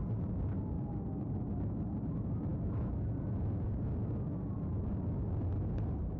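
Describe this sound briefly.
Police car siren wailing in slow rising and falling sweeps, heard from inside the pursuing patrol car over heavy engine and road noise at highway speed.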